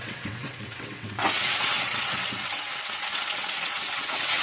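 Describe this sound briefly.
Chopped onions frying in hot oil in a metal kadai.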